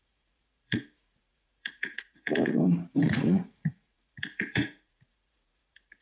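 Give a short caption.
Irregular clicks and taps of a computer mouse and keyboard.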